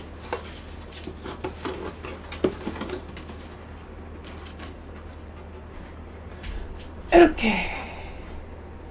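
Dishes and a plate handled on a hard surface: a run of light knocks and clinks over the first few seconds, then one louder clatter about seven seconds in.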